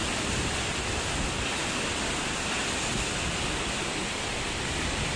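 Cyclone wind and heavy rain making a steady, unbroken rushing hiss.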